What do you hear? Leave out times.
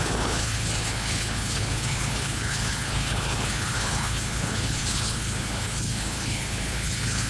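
Pressure washer running, its wand blasting a high-pressure water jet onto a concrete floor: a steady low drone from the machine under a loud, constant spray hiss.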